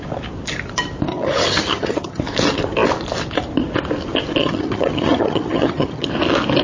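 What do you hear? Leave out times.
Close-miked eating sounds: a person biting into and chewing crispy fried chicken skin and shredded green papaya salad, with dense, sharp crunches.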